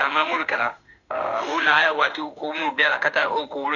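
A man speaking in a band-limited, radio-like recording, with a brief pause about a second in.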